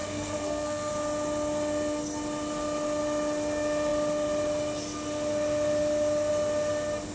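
Automatic nesting CNC router running: the spindle gives a steady whine of several tones over a hiss of air and dust extraction. Some of the tones drop out and come back, and the sound eases a little near the end.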